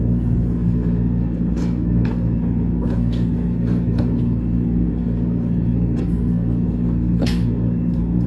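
A steady low mechanical hum with scattered light clicks and knocks, the sharpest about three-quarters of the way in.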